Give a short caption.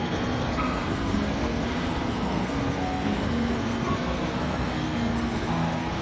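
The steady, loud rush of a large waterfall, the Rhine Falls, in full flow.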